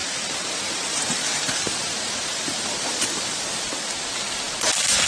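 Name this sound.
compound bow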